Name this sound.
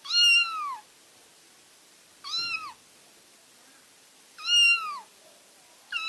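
kitten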